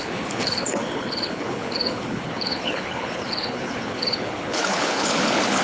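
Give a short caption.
Outdoor nature ambience.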